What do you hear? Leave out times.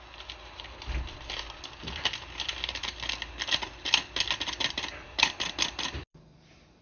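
A foil seasoning sachet crinkling and being shaken and tapped out over a ceramic bowl, a dense run of small clicks and rustles. After a break, a few separate sharp clinks with a brief ring, a metal pot knocking against the ceramic bowl.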